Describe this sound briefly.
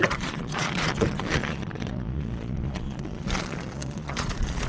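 The clear laminate sail of a US 12 sailboat luffing beside the microphone.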